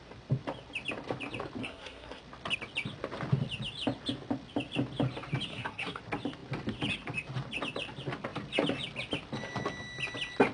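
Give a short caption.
A brooder full of 30-day-old chicks peeping and chirping, many short high calls overlapping.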